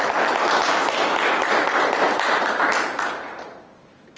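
Audience applauding, a dense patter of many hands clapping that dies away after about three seconds.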